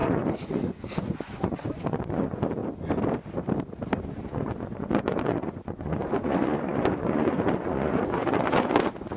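Strong desert wind buffeting the microphone in uneven gusts. It eases a little before the end.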